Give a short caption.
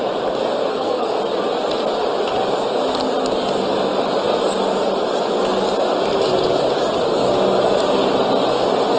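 A large congregation praying aloud all at once: a dense babble of many voices, no single one standing out, growing gradually louder.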